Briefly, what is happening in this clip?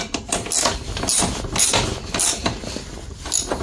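Ratchet wrench clicking in short, uneven strokes while tightening the rear axle bearing carrier bolts on a chain-driven electric kids' ATV.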